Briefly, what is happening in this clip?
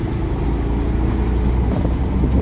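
Auto-rickshaw engine running with a steady low throb while riding in traffic, with short high horn beeps from nearby vehicles several times.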